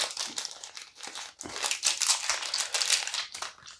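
Thin clear plastic baggie crinkling in the fingers as it is worked open to get the dice out, an irregular run of crackles.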